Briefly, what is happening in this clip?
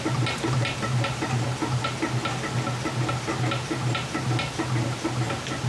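Brass beam Stirling hot-air engine running on after its burner is removed.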